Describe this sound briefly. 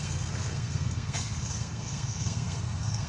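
A steady low rumble, like an engine running, under scattered rustles and clicks.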